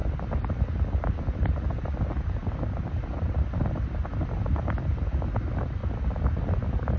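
A Massey 9-inch high-velocity desk fan running steadily. Its airflow buffets the microphone, giving a low rumble with scattered light crackles.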